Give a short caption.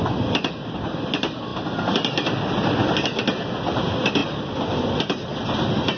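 CSX double-stack intermodal container train rolling by.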